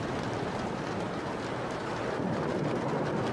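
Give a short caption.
Heavy rain falling steadily.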